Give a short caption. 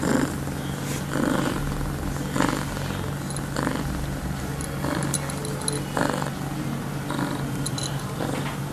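Ragdoll cat in heat purring steadily while being stroked.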